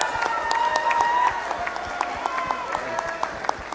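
Applause from the audience and people on stage: many scattered hand claps over the murmur of crowd voices.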